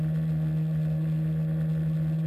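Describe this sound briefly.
Small SuperTigre nitro glow engine of an Aquacraft R/C airboat running near full throttle with a high, steady buzz, driving the air propeller.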